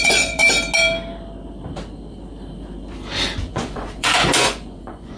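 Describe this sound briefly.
Metal teaspoon stirring coffee in a stainless steel thermal cup, clinking rapidly against the cup's sides, which ring. It comes in three spells of stirring, with a few single knocks between them.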